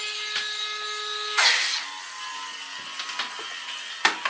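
Small coreless electric motor of a toy water-jet boat whining steadily, then a splash about one and a half seconds in as the boat drops into the bath water, after which the motor runs on at a lower pitch. A few sharp knocks near the end.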